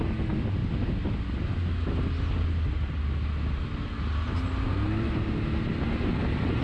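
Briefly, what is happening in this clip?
Can-Am Maverick X3 XRC Turbo's turbocharged three-cylinder engine running under load while driving over sand, its pitch rising and falling with the throttle.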